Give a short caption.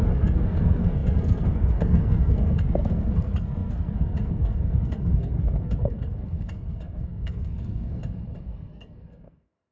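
Inside the cabin of a 2001 Chevrolet Camaro Z28 SS on the move: its 5.7-litre LS1 V8 runs steadily at low revs, under a strong low rumble from the road and tyres.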